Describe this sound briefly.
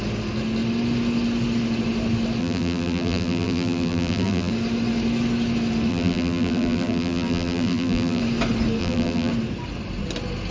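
John Deere 7530 tractor's six-cylinder diesel engine running steadily under load while pulling a plough, heard from inside the cab.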